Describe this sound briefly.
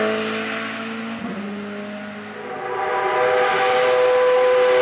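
Hill-climb race cars at full throttle, one after another, each engine revving up hard and stepping back down at gear changes as the car climbs through the bends. About four passes follow each other, with a brief dip between cars.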